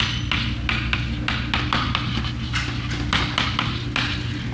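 Chalk tapping on a blackboard as words are written: a quick, irregular run of sharp taps, about three a second, over a faint steady low hum.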